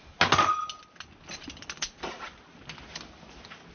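Metal sockets and a ratchet wrench clinking against each other and the socket set case. There is a loud clatter about half a second in that rings briefly, then a run of lighter clicks and taps.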